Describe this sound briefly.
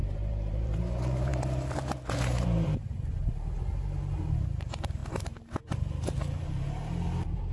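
Car engine running at low revs as its tyre slowly rolls over and crushes objects on asphalt, with crackling and several sharp snaps, including an aluminium soda can being crushed and bursting.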